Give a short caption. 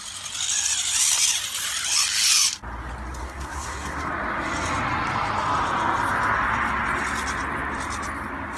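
Mini 1/18-scale RC rock crawler with a brushed 380-size electric motor climbing rock: a faint motor and gear whir under tyres scraping and rubbing on stone.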